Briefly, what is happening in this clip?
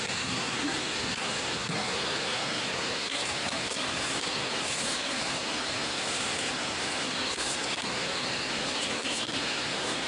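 Split bamboo strips clicking and rustling lightly as they are laid and woven into a lattice, over a steady high hiss of jungle insects.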